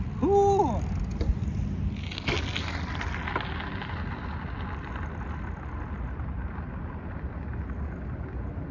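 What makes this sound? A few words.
bicycle tyres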